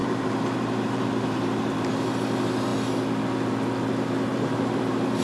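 Steady low electrical hum of reef-aquarium pumps running, with a brief hiss near the end.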